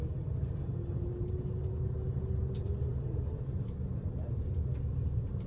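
Tour coach's engine and road noise heard from inside the passenger cabin while driving: a steady low rumble with a few light clicks.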